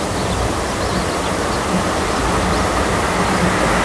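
Distant jet noise from a Boeing 747-400F's four engines at take-off power as it starts its take-off roll, faint and slowly growing louder. A few faint bird chirps sound over it.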